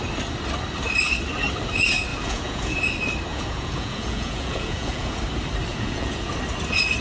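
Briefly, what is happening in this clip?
Alishan Forest Railway narrow-gauge train running past close by on a curve: wheels squealing in short high chirps and clicking over rail joints.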